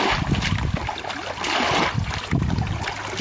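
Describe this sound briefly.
Water being bailed from a shallow ditch with a plastic bucket.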